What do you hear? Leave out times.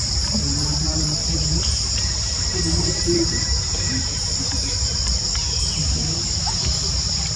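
Steady chorus of insects: a continuous, unchanging high-pitched drone, over a low rumble.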